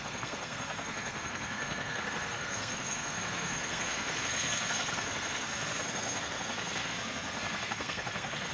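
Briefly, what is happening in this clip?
CH-47 Chinook tandem-rotor helicopter taxiing with both rotors turning: steady rotor noise over a constant high whine from its twin T55 turboshaft engines.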